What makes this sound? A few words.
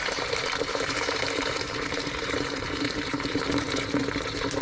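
pouring water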